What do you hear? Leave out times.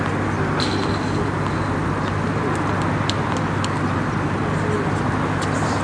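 Steady low outdoor background hum.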